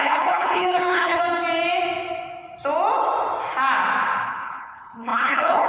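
A woman's voice speaking steadily, with two short pauses about two and a half and four and a half seconds in.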